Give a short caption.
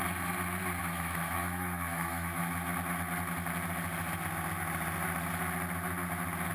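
Four Turnigy 2217 1050kv brushless outrunner motors spinning 10x4.5 slow-fly propellers on a homemade quadcopter in flight, a steady multi-pitched drone whose pitches waver slightly, heard up close from the craft itself.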